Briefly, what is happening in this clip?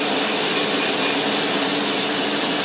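Central-drum slitter rewinder running steadily, winding web slit into 3 mm strips onto a core.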